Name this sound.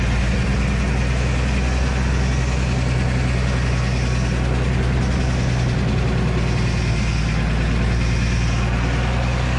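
sawmill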